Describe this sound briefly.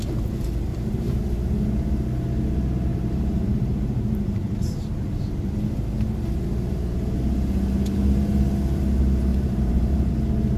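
Four-wheel-drive vehicle engine running under light load as it drives slowly along a rough dirt track, heard from inside the cabin: a steady low hum whose pitch slowly rises and falls, with a few short knocks and rattles from bumps in the track.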